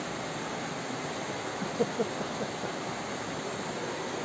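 Floodwater from a flash flood rushing through a street: a steady, continuous roar of fast-moving water.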